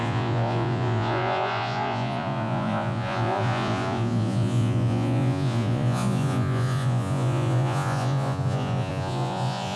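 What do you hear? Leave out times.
Mini stock race cars racing on an oval, several engines running at once. The pitch rises and falls as the drivers get on and off the throttle.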